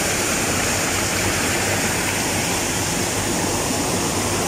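A steady, even hiss of background noise with no distinct events in it.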